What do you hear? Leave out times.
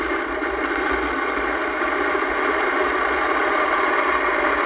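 Steady rolling rumble of a downhill soapbox cart's hard wheels on asphalt, growing gradually louder as the cart gathers speed.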